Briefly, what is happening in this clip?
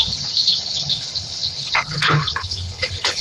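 Soybean and potato frying in hot oil in a kadhai: a steady sizzle, with the metal spatula scraping and clinking against the pan.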